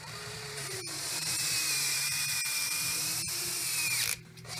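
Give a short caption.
Small electric pump and valves of a scale RC hydraulic excavator whining as the boom and bucket dig, the pitch rising and falling with the load.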